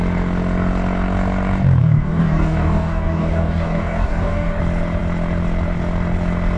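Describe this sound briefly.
Yamaha XSR155's single-cylinder engine and exhaust running as the motorcycle rides along, heard from the rider's helmet.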